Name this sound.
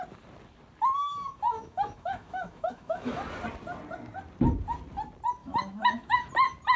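puppy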